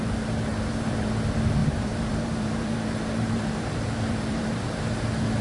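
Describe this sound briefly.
Heavy thunderstorm rain with strong wind gusting against the microphone in irregular low surges. Underneath there is a steady low hum from an idling engine.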